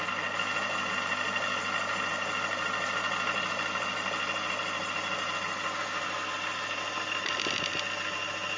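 Cirse Nilus 8mm cine projector running: its motor and film mechanism whir steadily. A few light clicks come near the end.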